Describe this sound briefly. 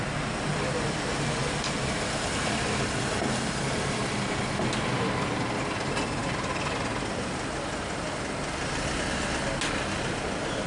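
Tow truck's engine idling steadily, with a few sharp clanks from the wheel-lift gear as the car is secured to it.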